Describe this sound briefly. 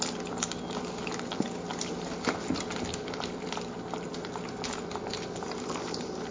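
Miniature schnauzer puppies eating soft, mushy food from a plate: faint, busy wet lapping and smacking with many small clicks, over a steady low hum.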